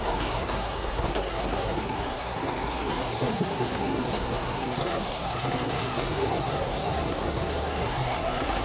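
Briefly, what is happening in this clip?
Mercedes 4x4's engine and drivetrain running steadily under way, heard from inside the cab, with a low rumble and a steady hum. A few short knocks and rattles break in as it bumps along a rutted snowy dirt track.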